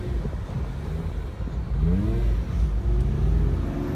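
Car engine revving while the car slides around on snow, with the pitch climbing in short rises about halfway through, over a steady low rumble.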